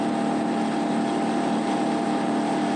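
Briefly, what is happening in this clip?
Tow boat's engine running steadily at high speed while towing a barefoot water skier, over a steady rush of wind and water.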